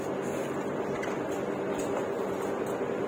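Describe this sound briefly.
Budgerigars in a cage giving a few faint, short high chirps.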